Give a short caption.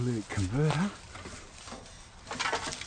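Scrap metal clinking, knocking and clattering as it is handled.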